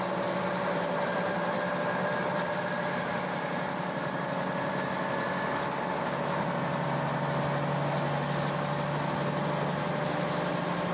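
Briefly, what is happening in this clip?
A KiHa 40 diesel railcar's engine running steadily, heard from inside the car through an open window.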